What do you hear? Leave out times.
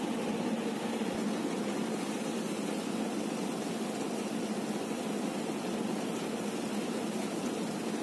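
Belt-driven drum wheat thresher running steadily while wheat bundles are fed into it: a loud, continuous mechanical drone with a steady low hum.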